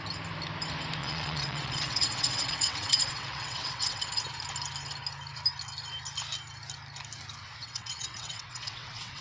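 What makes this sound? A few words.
dog tags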